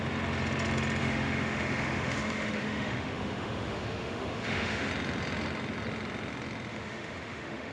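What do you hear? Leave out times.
Steady street noise dominated by a running engine, with a constant low hum, starting abruptly.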